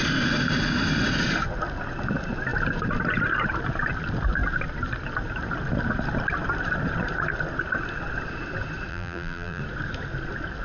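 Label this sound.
scuba bubbles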